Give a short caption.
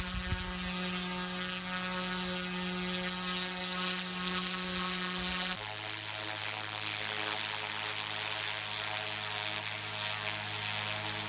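OMPHOBBY M2 electric RC helicopter in flight, its motor and rotors making a steady whine.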